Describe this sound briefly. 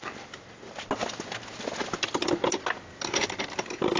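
Small metal parts clicking and knocking as they are handled.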